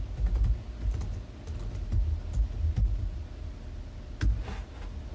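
Typing on a computer keyboard: irregular key clicks over soft low thumps, with one sharper click about three-quarters of the way through.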